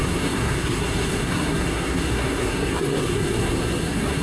桃米里, 埔里鎮 Puli Township - Ecological pool
Bird calls, Cicadas sound, Traffic Sound
Zoom H2n MS+XY